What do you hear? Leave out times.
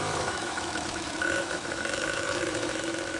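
Two-stroke dirt bike engines running steadily at low speed, among them a Kawasaki KDX125 with an RSV expansion chamber.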